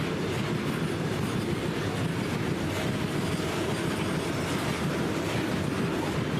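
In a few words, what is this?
freight train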